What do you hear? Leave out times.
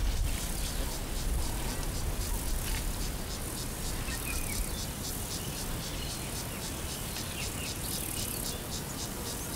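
Insects chirping in a fast, steady pulse.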